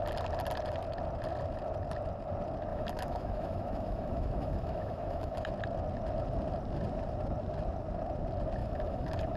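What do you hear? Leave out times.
Trek Top Fuel 9.8 mountain bike rolling fast downhill on asphalt: a steady rolling hum from the tyres on the tarmac.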